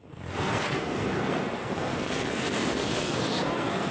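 Loud rustling and rubbing noise right at the microphone, starting abruptly a fraction of a second in and going on steadily, with no pitch to it.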